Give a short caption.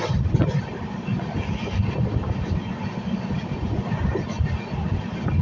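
Passenger train running along the track, heard from on board: a steady low rumble of wheels on rails and rushing air.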